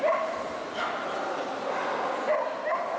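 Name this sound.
dog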